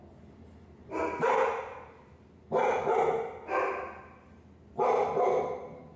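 A dog barking, mostly in pairs of short barks, about seven barks in all, spaced a second or so apart.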